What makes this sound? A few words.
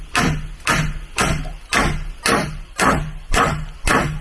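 tool striking wood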